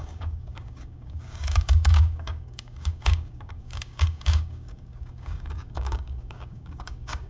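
Carrots being pushed across a plastic mandoline slicer's julienne blade, a series of uneven crisp scraping and cutting strokes, the loudest run about one and a half seconds in.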